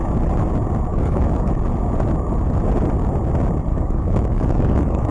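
Loud, steady wind buffeting the microphone of a moving camera: a dense low rumble with no distinct events.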